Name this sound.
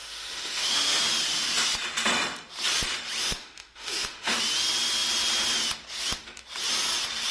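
cordless drill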